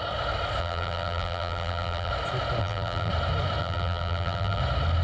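Electric drive of an RC crawler tractor model running: a steady motor-and-gearbox whine over a low rumble that grows louder near the end.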